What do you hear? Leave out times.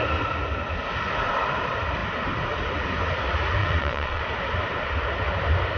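Airliner jet engines running loud and steady, a faint whine over a deep rumble.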